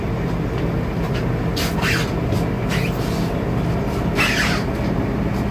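A steady low mechanical hum, with faint voices in the background twice.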